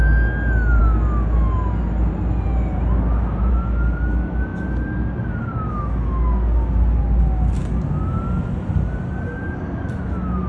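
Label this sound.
siren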